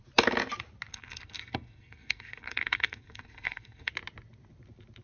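Plastic shell of a power bank being pried apart by hand: a run of clicks, creaks and snaps as the snap-fit clips give way, the loudest crack about half a second in.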